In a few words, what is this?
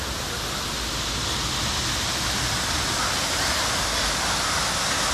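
waterfall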